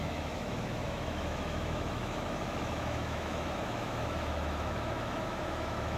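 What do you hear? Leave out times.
Tractor diesel engine running steadily, powering a thresher that is threshing taramira, with a low pulsing throb under a constant mechanical hum.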